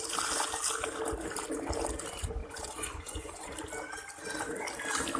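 Water pouring from a plastic bucket onto dry soil, a faint steady stream.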